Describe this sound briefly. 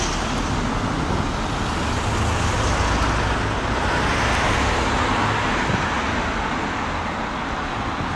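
Road traffic: cars driving past along the street.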